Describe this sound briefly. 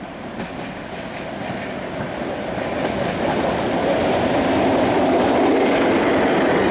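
PKP Class EP07 electric locomotive and its passenger coaches passing on the rails.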